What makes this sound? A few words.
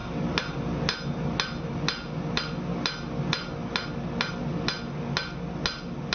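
hammer on anvil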